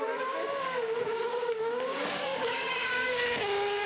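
Superleague Formula race car's V12 engine revving hard as it spins its rear wheels, the pitch rising and falling unevenly, then held steady from about three and a half seconds in.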